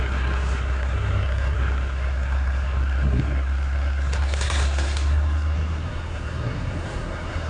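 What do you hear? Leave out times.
Caterpillar skid steer's diesel engine running steadily while it carries a loaded pallet on its forks.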